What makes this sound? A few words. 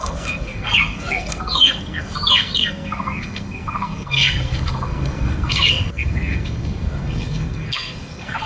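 bird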